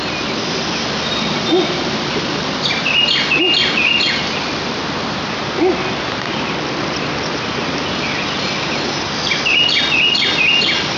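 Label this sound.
cicada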